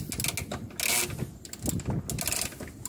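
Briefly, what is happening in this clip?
Sailboat rigging and sail working in the wind: scattered mechanical clicks and several short rustles of sail cloth over a low wind rumble.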